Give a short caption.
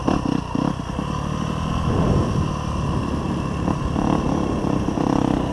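Yamaha YZ250F dirt bike's 250 cc four-stroke single-cylinder engine being ridden hard, its pitch climbing and dropping again and again as the throttle is opened and closed and the gears change.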